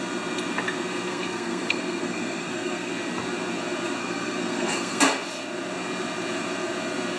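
AC stick welder humming steadily at idle, switched on and ready to strike an arc. One sharp metallic knock sounds about four and a half seconds in, with a couple of faint ticks early on.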